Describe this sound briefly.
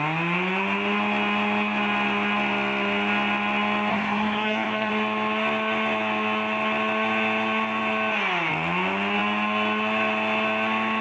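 Mitsubishi TL26 brush cutter's small two-stroke engine revved up to full throttle and held there.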